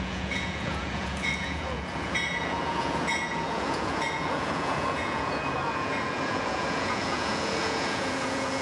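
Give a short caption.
Amtrak passenger train with GE P42DC diesel locomotives rolling past, its engines and wheels making a steady rumble.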